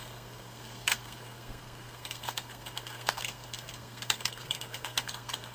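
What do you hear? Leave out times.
Typing on a computer keyboard: two single key presses.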